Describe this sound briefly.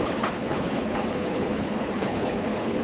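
Escalator running: a steady mechanical hum and rumble with a few faint clicks.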